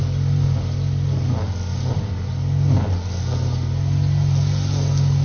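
A vehicle engine running with a steady low drone that dips briefly about one and a half to two and a half seconds in.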